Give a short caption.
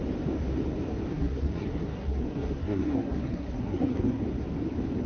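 R44 subway car running along the line: a steady rumble of wheels and running gear, heard from on board.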